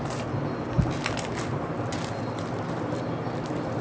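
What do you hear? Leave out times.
White clay slime being stretched and folded by hand, making scattered sharp clicks and pops.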